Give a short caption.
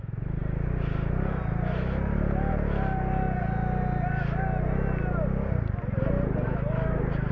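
Heavy low rumble of vehicle engines working through a rocky stream crossing, mixed with running water, with people calling and shouting over it. The sound changes abruptly several times.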